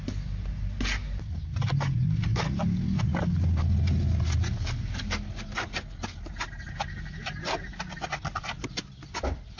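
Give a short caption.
Steel mason's trowel scraping and tapping wet cement mortar, scooping it up and working it on a hawk and onto a brick wall to build a plaster guide strip, with many sharp clicks and scrapes.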